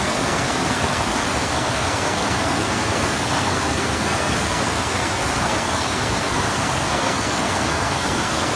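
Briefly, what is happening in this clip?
A small mountain stream rushing and splashing steadily over rocks in a constant, even roar of water.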